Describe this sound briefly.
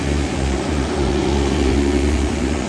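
TransPennine Express diesel multiple unit, of the Class 185 type that the title names, pulling in along the platform.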